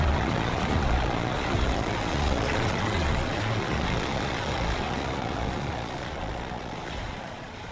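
Steady rushing noise with a low hum beneath it, the masking layer of a subliminal audio track. It fades out over the last few seconds.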